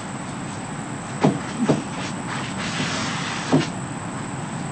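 A long bamboo pole knocking and rattling among tree branches to bring down rambutan fruit: a quick pair of knocks about one and a half seconds in, another just before two seconds and a last one near four seconds, with leaves rustling about three seconds in. A steady high insect drone runs underneath.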